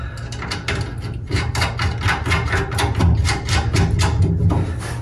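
Quick, uneven run of light metallic clicks from hand tools tightening a nut on a parking brake cable mount, with pliers holding the nut.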